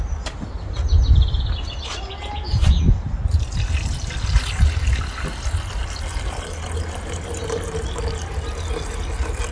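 Water pouring in a steady stream from a plastic jug into an electric kettle, filling it. A few handling knocks come first, and the pour starts about three and a half seconds in.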